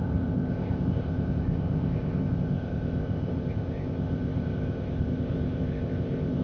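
Steady cabin noise of a Bombardier CRJ1000 in flight: a low rush of air and the hum of its rear-mounted turbofan engines, with a few faint steady whining tones above.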